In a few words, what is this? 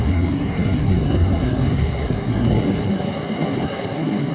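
train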